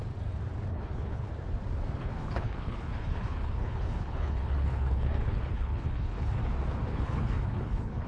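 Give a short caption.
Wind rumbling on an action camera's microphone and bicycle tyres rolling on paved path while riding.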